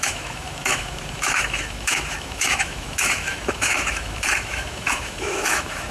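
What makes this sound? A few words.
hoe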